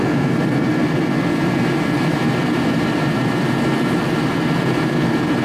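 Craftsman riding mower's 15.5 HP Kohler Command engine running steadily at idle.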